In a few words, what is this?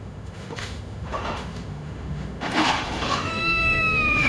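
cat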